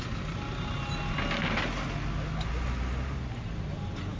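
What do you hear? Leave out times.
Car and truck engines pulling away at low speed.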